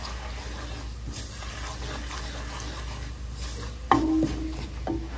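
Wooden spoon stirring a garlic-ginger and spice masala in a pot, the oil sizzling softly over a low flame, with a short knock about four seconds in.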